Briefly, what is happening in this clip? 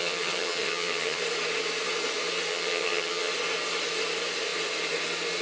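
NutriBullet blender running steadily as it blends banana, eggs and peanut butter into a batter.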